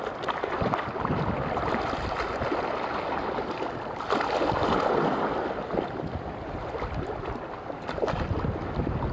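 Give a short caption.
Wind buffeting the camera microphone over choppy sea water.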